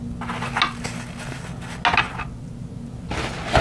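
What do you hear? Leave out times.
Small metal fidget toys handled and clicked, with crinkling and rustling of kraft packing paper in several bursts.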